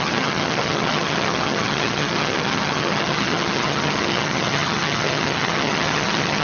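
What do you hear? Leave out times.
Steady rushing of a small waterfall pouring into a stream, an even hiss of falling water.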